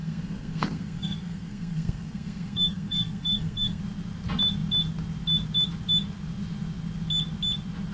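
Candy washing machine control panel giving short, high key beeps as its settings are changed: about a dozen beeps in quick runs, with a couple of faint clicks.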